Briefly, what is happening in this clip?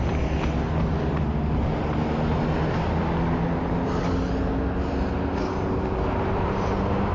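Motor vehicle engine humming at a steady pitch.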